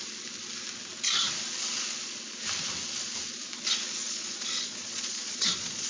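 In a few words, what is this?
wok stir-frying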